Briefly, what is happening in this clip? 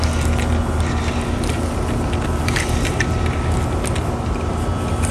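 Steady low background hum with a faint steady machine-like tone, broken by a few light ticks.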